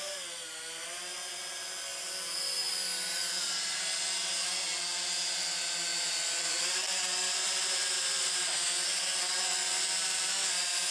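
Small quadcopter drone's propellers whining in flight, several pitches wavering up and down as it manoeuvres. It grows steadily louder as it comes in close.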